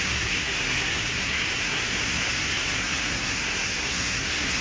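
A steady, even rushing hiss with no separate crackles or pops.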